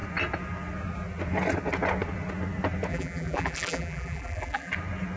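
A handful of light clicks and taps from kitchen utensils and containers being handled, over a steady low hum. The hum dips briefly about four and a half seconds in.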